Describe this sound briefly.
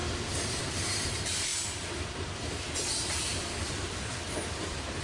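Loaded Norfolk Southern coal hopper cars rolling steadily past on a curve, a continuous rumble with wheel clatter over the rail joints. High scraping squeal from wheel flanges on the curve flares up a few times.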